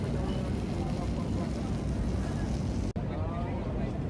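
Busy street-market ambience: a steady low rumble with faint voices of people talking. A brief dropout about three seconds in, after which the same ambience carries on.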